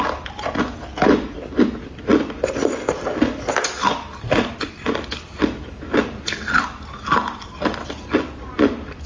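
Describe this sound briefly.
Close-miked eating sounds.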